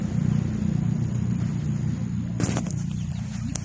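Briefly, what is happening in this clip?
Steady low drone of a distant engine, slowly fading.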